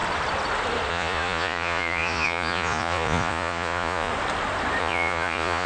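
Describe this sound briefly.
River water running steadily past a gravel bank, with small birds chirping now and then.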